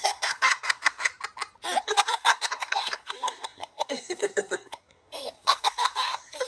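A young girl laughing hard in long runs of quick giggles, breaking off briefly about four and a half seconds in before laughing again.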